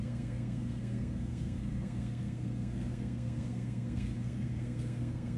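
Steady low machine hum at a constant pitch, unchanging throughout.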